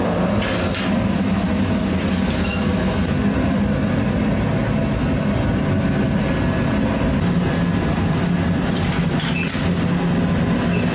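Steady loud rumble and hiss of a commercial idli steaming cabinet and its burner running, with a couple of brief metal clinks from the idli trays being handled.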